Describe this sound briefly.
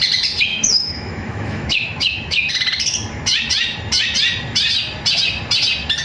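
Long-tailed shrike (cendet) singing loudly and almost without pause, a rapid run of sharp chirps and chatter that mimics the calls of fighting sparrows.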